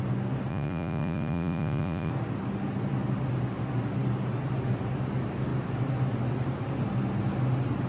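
New York City subway train at the station platform: a loud, steady rumble with a low hum. A short high beep sounds near the end.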